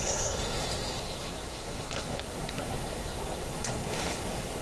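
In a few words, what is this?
clicks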